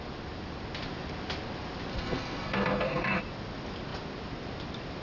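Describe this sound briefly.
Glass dishware being handled: a few faint clicks.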